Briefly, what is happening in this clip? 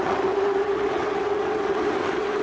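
EP08 electric locomotive pulling away from the platform with a steady whine that rises slightly in pitch as it gathers speed, over the rolling noise of its passenger carriages passing close by.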